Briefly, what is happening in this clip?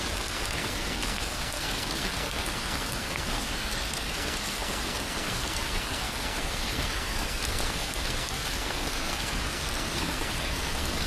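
Steady rain falling, an even hiss with scattered sharper ticks of single drops landing.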